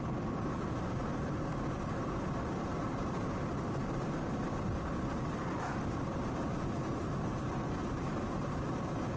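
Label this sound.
car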